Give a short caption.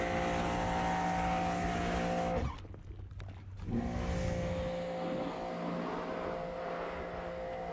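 An engine running at a steady speed, a constant hum.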